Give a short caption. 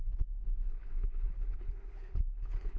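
Downhill mountain bike ridden fast over a rough dirt-and-gravel trail, heard through a helmet camera: wind buffeting the microphone as a steady low rumble, with tyres on loose dirt and the bike rattling and knocking over bumps.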